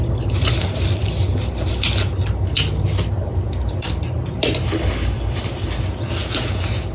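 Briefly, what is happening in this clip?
Close-miked mouth sounds of someone chewing a gyro: scattered sharp, wet clicks and smacks.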